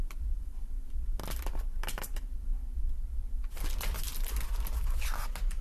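Hardcover picture book being handled and its page turned: paper rustling in a short spell about one and a half seconds in, then a longer spell from about four seconds on, over a steady low hum.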